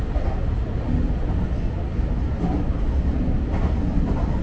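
Tobu Urban Park Line electric train running at speed, heard from inside the front car: a steady low rumble of wheels on rail with a few faint clicks.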